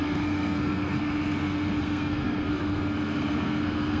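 John Deere 7530 tractor's diesel engine running steadily under load while pulling a Steeno cultivator, with one steady droning tone over a continuous rumble.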